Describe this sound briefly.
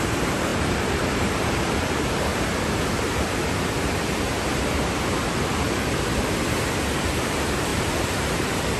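Large waterfall and whitewater river rushing, a loud steady, unbroken wash of water sound.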